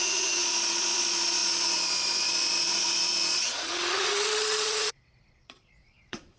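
Angle grinder with a cut-off disc running under load, cutting through the old wheel-bearing race left on a steel wheel hub: a loud, steady whine whose pitch dips about three and a half seconds in and then climbs back up as the disc frees. It stops suddenly about four and a half seconds in, and a single sharp knock follows.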